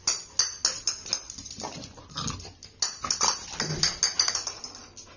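A dog moving about on a hard floor during play: a quick, irregular run of claw clicks and taps, with a few short low noises from the dog around the middle.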